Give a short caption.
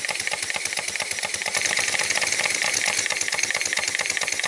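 Model steam engine running fast with a loud, rapid mechanical clatter. The engine has just been refurbished, and the owner found the noise eased the longer it ran.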